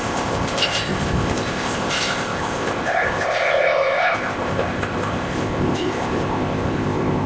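Hong Kong double-decker tram running, with a steady rumble of wheels on rails. A tram's bell (the "ding ding") rings for about a second, some three seconds in, the loudest sound here.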